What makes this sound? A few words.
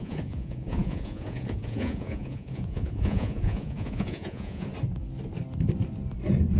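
hand saw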